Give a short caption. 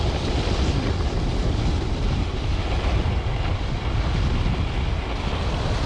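Wind buffeting the microphone of a camera carried downhill at speed, over the steady hiss of a board or skis sliding on groomed snow.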